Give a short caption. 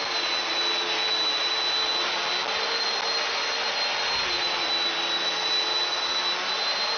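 Bissell CleanView Swivel Pet upright vacuum running steadily.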